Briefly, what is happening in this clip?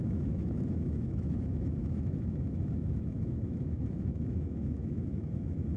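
Jet airliner heard from inside the cabin while taxiing: a steady, even low rumble of engines and airframe.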